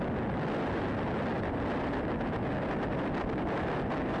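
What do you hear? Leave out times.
Loud, steady freefall wind rushing over the camera's microphone during a tandem skydive, fluttering on the mic through the later part.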